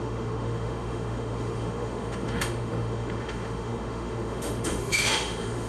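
A steady low hum, with a few light knocks and a short rattle from the cat's paws on the plastic casing of a through-wall air conditioner. The loudest knocks come about four and a half to five and a half seconds in.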